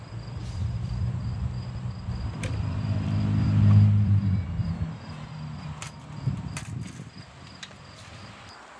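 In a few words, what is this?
engine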